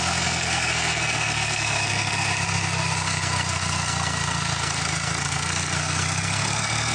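Small red farm tractor's engine running at a steady, even speed while it pulls a tillage implement.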